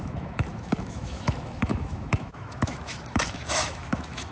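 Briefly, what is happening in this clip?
Basketball dribbled hard on a concrete court.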